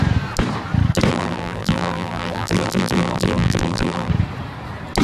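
Aerial fireworks display: a rapid, irregular series of sharp bangs and crackling pops as shells burst overhead. The bangs ease off briefly about three and a half seconds in, then pick up again hard near the end.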